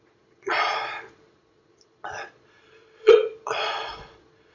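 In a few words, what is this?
hiccup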